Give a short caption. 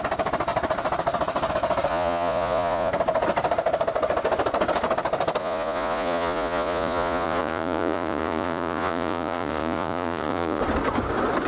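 15-inch gauge miniature steam train approaching and passing. The locomotive's rapid exhaust beats and wheel noise grow steadily louder as it nears.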